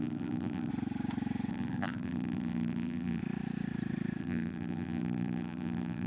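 Small motor scooter engine running steadily, heard faintly, with a fast even pulsing.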